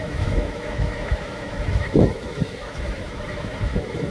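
Fire engine's diesel engine idling, a steady low rumble with a short knock about two seconds in.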